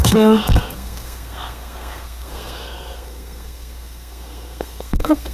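A person's voice humming a couple of held, sliding notes at the start, then soft breath noises and a short vocal sound over a steady low electrical hum.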